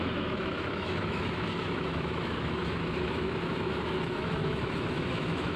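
Coach bus diesel engine running steadily at low revs as the bus creeps slowly up a ferry's boarding ramp.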